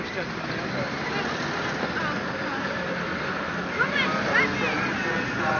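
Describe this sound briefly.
Engines of vintage fire engines and a double-decker bus running as they drive slowly past, with people chattering around them.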